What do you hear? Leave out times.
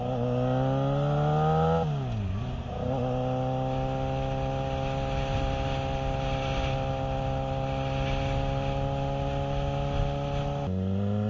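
Yamaha motorcycle engine idling steadily.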